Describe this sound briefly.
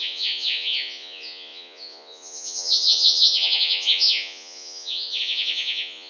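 A songbird singing.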